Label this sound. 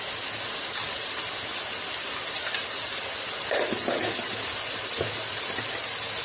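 frying pan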